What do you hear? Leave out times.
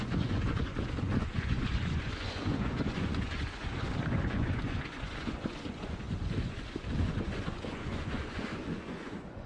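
Mountain bike rolling down a loose rocky trail: tyres crunching over stones and the bike rattling with every knock, with wind buffeting the microphone.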